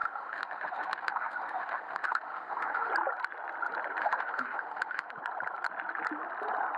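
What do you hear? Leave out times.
Steady, muffled underwater water noise picked up through a camera's waterproof housing, with scattered sharp clicks.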